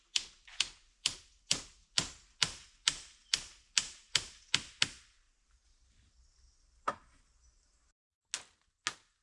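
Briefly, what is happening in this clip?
A blade chopping into bamboo.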